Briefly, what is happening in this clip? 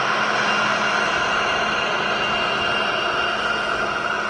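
G scale model freight train rolling past close by.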